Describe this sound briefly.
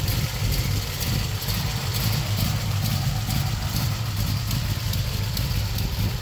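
1972 Chevrolet Nova's 383 V8 running steadily.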